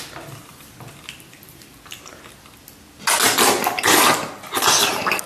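Loud, close-up eating sounds beginning about three seconds in: a man biting and chewing mouthfuls of braised pork knuckle with rice, in quick wet bursts. Before that, only a few faint clicks.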